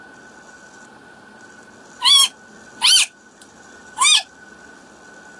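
Three short, loud animal calls about a second apart, each rising then falling in pitch.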